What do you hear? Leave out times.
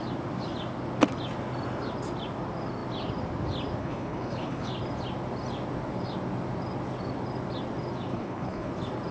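Garden ambience: a steady low hiss with insects chirping in short, quick, irregular calls throughout.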